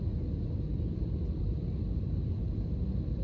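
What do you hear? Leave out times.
Cabin noise inside an Airbus A320-family jet airliner descending on approach: a steady low rumble of airflow and engines, with a faint high whine.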